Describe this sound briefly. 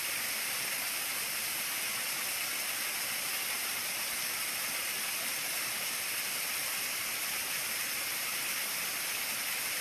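Water from small waterfalls pouring over rocks and splashing steadily into a koi pond.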